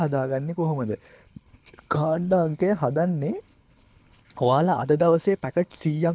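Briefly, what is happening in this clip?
A man talking in Sinhala in three phrases with short pauses between them, over a faint steady high-pitched tone.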